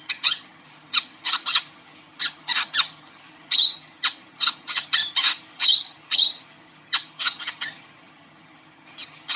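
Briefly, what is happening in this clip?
Male brown-throated sunbird, held in the hand, calling.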